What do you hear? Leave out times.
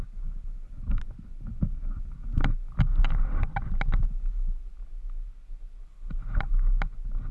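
Knocks and rubbing of a hand handling a helmet-mounted camera, heard loud and close.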